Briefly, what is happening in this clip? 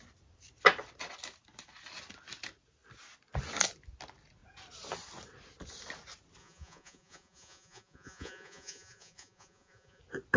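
Glossy trading cards being shuffled and handled, with short card-on-card rustles, slides and sharp taps against the desk.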